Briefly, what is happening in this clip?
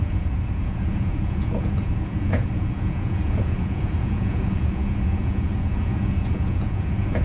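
Intercity passenger train running along the track, heard from inside the driver's cab: a steady low rumble with scattered sharp clicks.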